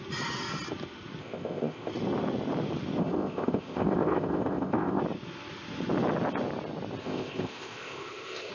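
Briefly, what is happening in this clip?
Caterpillar 320D amphibious excavator on pontoon tracks, its diesel engine running at work.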